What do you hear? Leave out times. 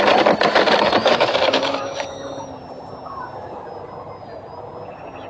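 Electric motor of a Hobbyzone Apprentice S2 RC plane on floats, at full power for the takeoff run, with a loud, rough rasping as the floats slide across the snow-covered ice.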